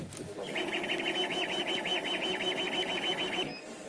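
Laser cutter's head moving back and forth over the workpiece, its motors making a fast run of evenly repeated chirps. The chirps start about a second in and stop just before the end.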